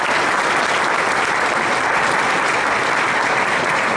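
Audience applauding steadily, a dense, even clapping from many hands.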